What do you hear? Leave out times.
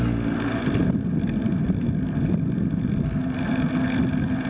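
Steady low rumble of wind buffeting the microphone, mixed with tyre and road noise from a folding bike riding on asphalt.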